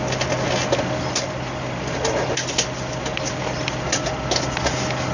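A steady low mechanical hum with a faint higher steady tone, broken by scattered light clicks and taps.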